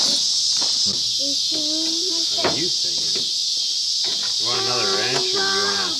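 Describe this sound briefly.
A steady high-pitched chorus of chirping insects.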